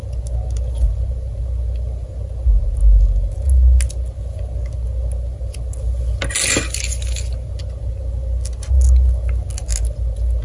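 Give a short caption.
Small metal tools clicking and scraping now and then against an iPad's frame as the Phillips screws holding the LCD are undone.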